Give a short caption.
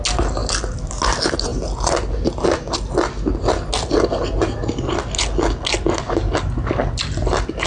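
Close-miked eating sounds: repeated crunching bites and chewing of crisp deep-fried catfish, with many sharp crackles.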